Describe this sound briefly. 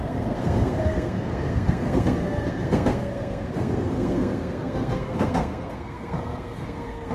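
Running sound inside a Meitetsu 3500 series electric train car: the Toyo Denki IGBT VVVF inverter and traction motor whine, several tones falling slowly in pitch as the train slows, over a steady rumble of wheels on rail.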